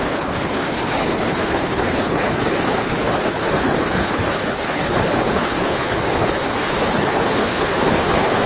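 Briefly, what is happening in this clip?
Airflow and propeller noise of a Bixler 2 RC foam plane in flight, heard through its onboard keychain camera's microphone.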